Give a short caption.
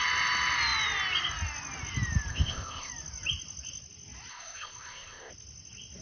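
A loud insect drone holds steady.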